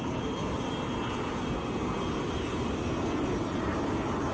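Goodyear FG-1 Corsair's Pratt & Whitney R-2800 radial engine running in a flypast overhead, a steady heavy drone.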